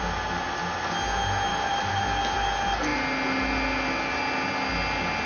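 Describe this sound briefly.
Lulzbot Taz 5 FDM 3D printer running as it starts a print.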